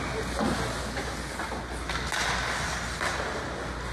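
Three sharp knocks over a steady background noise: one under a second in, the loudest just past two seconds, and a smaller one about three seconds in.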